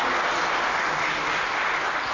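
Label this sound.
applause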